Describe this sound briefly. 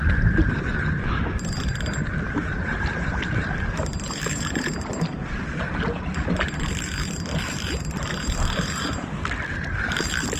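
Spinning reel being cranked steadily as a hooked fish is reeled in on ultralight tackle. It is faint, with a steady whir and patches of higher hiss coming and going.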